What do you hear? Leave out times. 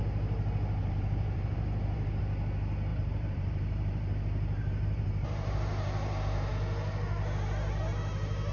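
Wood-Mizer portable band sawmill's engine running steadily as the sawhead travels along the log.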